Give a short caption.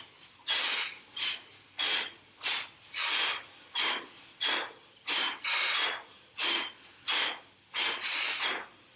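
Sharp, forceful exhalations from two people doing kettlebell swings, one breath per swing.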